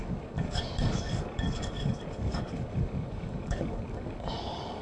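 Muffin batter being stirred by hand in a mixing bowl: soft irregular scraping, with sharp clinks of the utensil against the bowl about a second in and again near the end.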